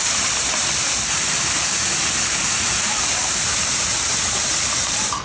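Water pouring from a rock waterfall into a koi pond: a steady rushing splash that cuts off suddenly near the end.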